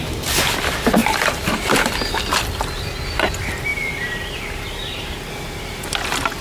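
A thin plastic water bottle crackling and clicking in a person's hands as it is opened and drunk from: a few short, sharp crackles spread through otherwise quiet outdoor background.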